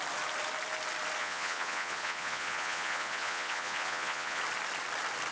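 Large crowd applauding, a dense, steady wash of clapping that holds at full strength throughout.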